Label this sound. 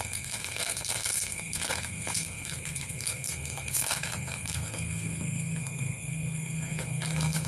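plastic wrapper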